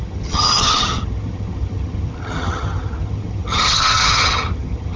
13-Woman snoring (voice)-210819 2208
A woman snores and snorts whilst sleeping.